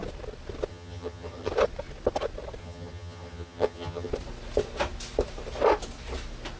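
Paintbrush dabbing and stroking over tissue paper glued to a board: soft scratchy brushing with scattered light taps, a few of them louder.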